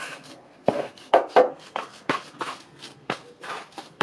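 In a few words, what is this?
cement scraping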